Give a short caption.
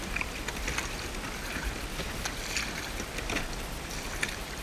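Kayak paddle strokes in calm water.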